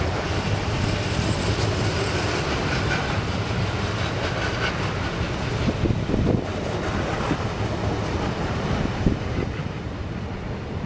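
Freight train's open box wagons rolling past, wheels clattering over the rails with a steady rumble and a sharp knock about nine seconds in. The sound cuts off abruptly near the end.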